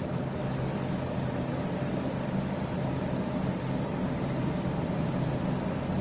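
A steady low hum of background noise, unchanging throughout, with no distinct events.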